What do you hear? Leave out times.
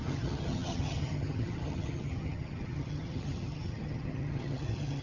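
Double-stack container well cars of a freight train rolling past close by. There is a steady heavy rumble.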